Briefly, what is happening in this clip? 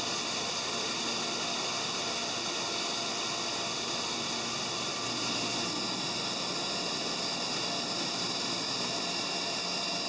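Steady rush of water circulating through marine holding tanks, with the running of their pumps and aeration.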